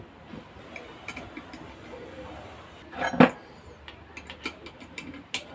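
Light metal clicks and knocks from handling an angle grinder in its metal strap clamp on a wooden board, with one louder knock a little past halfway and a run of faint ticks after it.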